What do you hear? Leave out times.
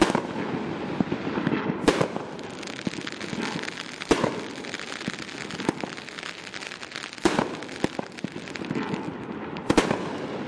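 Mad Ox Reaper Drone 200-gram fireworks cake firing shot after shot.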